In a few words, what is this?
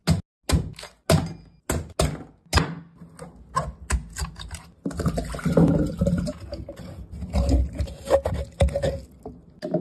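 fruit cracking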